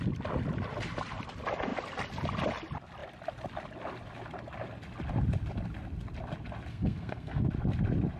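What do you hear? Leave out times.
Shallow muddy marsh water splashing and sloshing as people wade and reach into it by hand.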